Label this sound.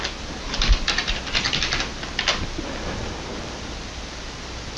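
keyboard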